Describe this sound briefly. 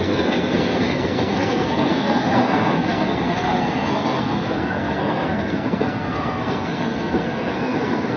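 Double-stack container cars of a CSX intermodal freight train rolling past close by: a steady rumble of steel wheels on the rails that does not let up.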